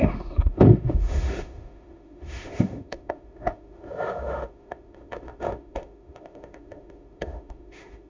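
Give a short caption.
Knocks, clicks and scraping of a hard black briefcase-style card box being handled and worked at with scissors.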